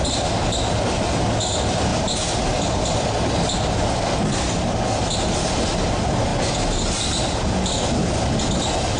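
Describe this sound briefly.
ED4MK electric multiple unit running at speed, heard from aboard: a steady rumble of wheels on rails, with frequent short high squeaks and clicks from the wheels.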